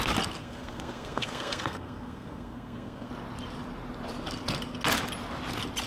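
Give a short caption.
BMX bike clattering on concrete as it is ridden, hopped and landed.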